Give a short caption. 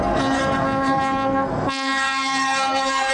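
Passing lorries sounding their air horns over the rumble of diesel engines and tyres: bursts of quick repeated toots.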